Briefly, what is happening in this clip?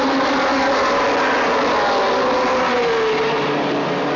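Several 1970s Formula One racing engines running and revving together, their notes overlapping and rising and falling.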